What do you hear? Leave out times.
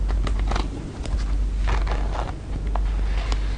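Close-up ASMR handling of a glossy quilted pink wallet: fingernails tapping and scratching its surface.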